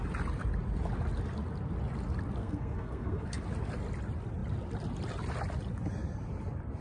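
Creek water rushing steadily, with a few brief knocks from someone walking toward or into the creek.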